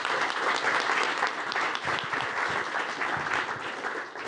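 Audience applauding at the end of a talk, the clapping dying away near the end.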